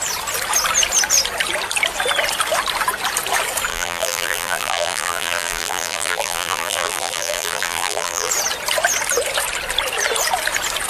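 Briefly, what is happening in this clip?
A colony of white-eyes (pleci) chattering together, a dense, unbroken stream of overlapping short chirps mixed with harsh 'ngrik' calls.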